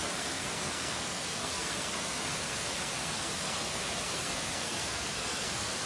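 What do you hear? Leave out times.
Steady rushing of water from a waterfall and a fast-flowing stone channel running beside the path, an even, unbroken roar.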